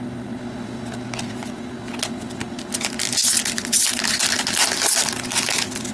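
Foil wrapper of a trading-card pack crinkling and tearing as it is opened by hand, a dense crackling that starts about two and a half seconds in and lasts some three and a half seconds.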